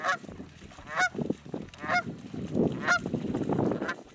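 Goose honks repeating about once a second, over the splashing of a dog wading through shallow water with a retrieved goose, heaviest in the second half.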